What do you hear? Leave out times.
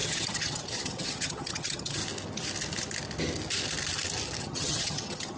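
Dry cornflakes being crushed by hand on a plate.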